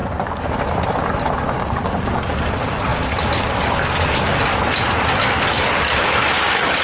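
Many glass marbles rolling and clicking along the wooden tracks of a large marble run: a steady patter of small clicks over a low rolling rumble, fading in at the start.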